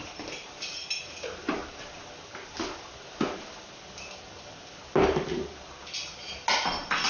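Kitchen clatter: a series of light clinks and knocks of a utensil and containers being handled, with one louder knock about five seconds in and a quick run of ringing clinks near the end.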